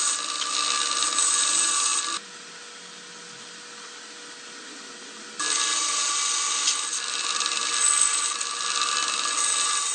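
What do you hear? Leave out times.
Bandsaw cutting a wooden board: two cuts.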